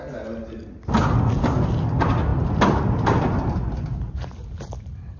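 A run of dull thuds and knocks over a low rumbling noise in a large, echoing room. It starts suddenly about half a second in and fades out toward the end.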